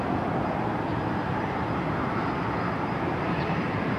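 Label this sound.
jet airliner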